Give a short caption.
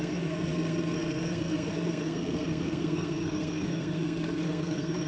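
Laser cutter running a cut in 2 mm acrylic: a steady hum from its fan and moving head.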